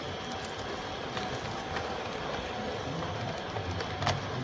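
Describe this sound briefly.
LGB G-scale model freight train rolling past on its track: a steady rolling whir with a few sharp clicks.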